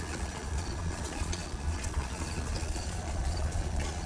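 Steady low outdoor rumble with a hiss just after a rainstorm has stopped, with a few faint ticks.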